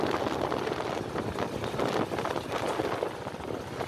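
Vehicle engine running steadily as it drives over a rough dirt track, with the body knocking and rattling over the bumps.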